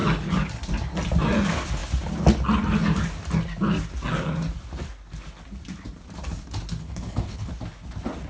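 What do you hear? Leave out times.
Seven-week-old puppies play-fighting on a wooden floor: small growls and whimpers mixed with the scrabble and patter of paws and claws, coming and going in short irregular bursts.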